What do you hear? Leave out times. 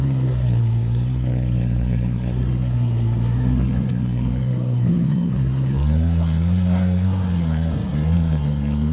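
Four-wheel-drive competition truck engine revving hard and unevenly, its pitch surging and dropping again and again as the throttle is worked.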